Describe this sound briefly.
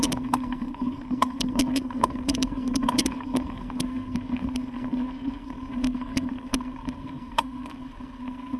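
Mountain bike rolling over a loose gravel road, picked up by an action camera riding along: a steady hum of road rumble with constant rattling and crackling clicks of stones and bike parts.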